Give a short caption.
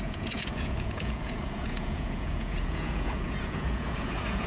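Road and wind noise heard from inside a moving vehicle, a steady low rumble throughout.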